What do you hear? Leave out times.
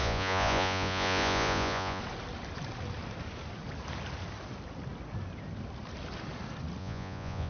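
Muddy floodwater rushing in a flash flood.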